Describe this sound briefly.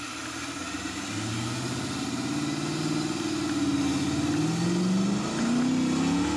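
Simulated engine sound from the XLR8 car-sound phone app: revs falling away.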